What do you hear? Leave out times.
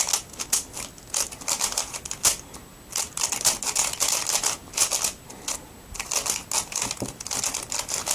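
MoYu Weilong 3x3 speedcube turned fast through a solve: rapid runs of plastic clicking and clacking as the layers snap round, broken by short pauses between move sequences. The cube is new and not yet lubricated.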